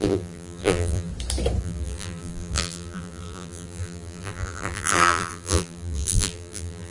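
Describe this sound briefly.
Hands squeezing soft clay and pressing it into slime, making irregular short sticky clicks and squishes with pauses between them.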